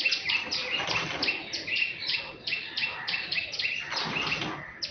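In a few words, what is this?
bird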